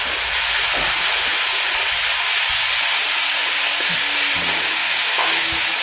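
Steady hiss of recording background noise, with faint short tones coming in from about three seconds in.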